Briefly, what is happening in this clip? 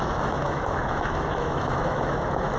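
Steady crowd noise of a busy exhibition hall.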